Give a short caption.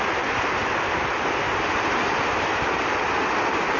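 Steady wash of small North Sea waves breaking on a flat sandy beach, gently swelling and easing.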